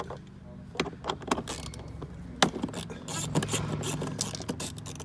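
A 10 mm socket tool working the bolts of a car's interior grab handle: scattered small metallic clicks and taps, with one sharper click about two seconds in. A low steady hum sits underneath in the second half.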